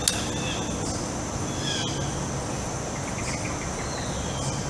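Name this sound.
air rifle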